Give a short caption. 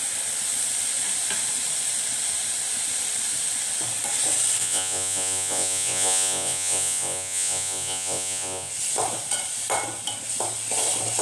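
Chopped vegetables sizzling in hot oil in a metal kadai, with a steady hiss.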